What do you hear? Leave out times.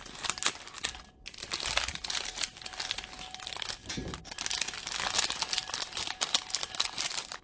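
Plastic snack packaging crinkling as it is handled: a large outer pack and a strip of small plastic candy pouches.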